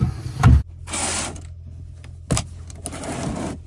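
Handling noises inside a camper van. A loud knock comes a little under a second in, then two short rustling noises with a sharp click between them, over a faint steady low hum.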